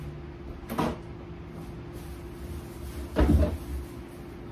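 Refrigerator door being opened and things handled inside: a few short knocks and rustles, the loudest about three seconds in, over a steady low hum.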